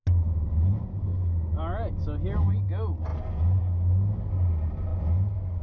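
A 1975 Corvette's V8 engine running cold, heard from inside the cabin. Its low rumble swells and drops every second or so as the throttle is pumped to keep it from stalling on old, stale gasoline.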